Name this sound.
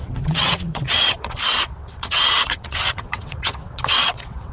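impact driver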